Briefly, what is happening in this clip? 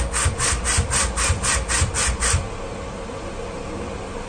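Homemade automated PCB-making machine's motor-driven exposure carriage running during photoresist exposure, heard sped up.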